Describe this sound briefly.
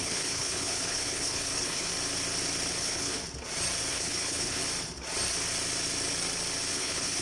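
Sewing machine running steadily at speed as it embroiders fabric held in a hoop.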